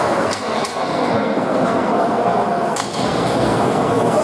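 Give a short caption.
Ice hockey being played in an indoor rink.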